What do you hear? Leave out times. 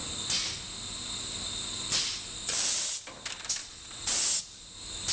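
Errepi Vittoria 1600 automatic roll machine running: a steady high whine over a low hum.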